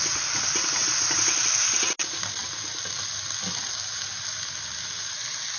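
Chopped fenugreek leaves sizzling in hot oil in a pan as a spatula stirs them, their moisture cooking off. The sizzle cuts out for an instant about two seconds in, then carries on a little quieter.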